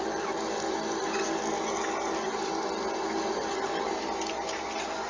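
Oil sizzling and crackling steadily in a frying pan as breaded fish fillets fry, over a steady hum. It cuts off abruptly near the end.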